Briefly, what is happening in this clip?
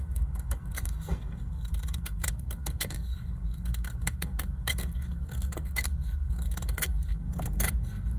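Small knife blade whittling cedar wood: a long run of short, crisp slicing and scraping cuts as thin shavings come off, over a steady low rumble.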